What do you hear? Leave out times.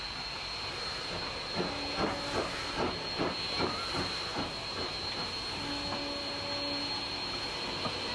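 Narrow-gauge steam locomotive D&RGW 491, a K-37 Mikado, approaching under steam: a steady hiss of steam.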